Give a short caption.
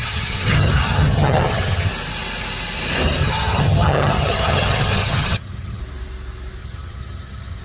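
Hot-water carpet extraction stair tool working a carpeted stair.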